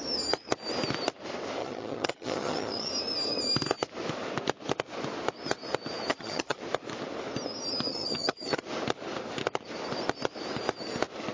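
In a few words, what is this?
fireworks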